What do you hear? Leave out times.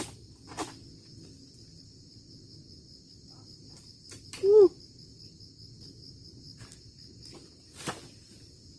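Steady high drone of insects.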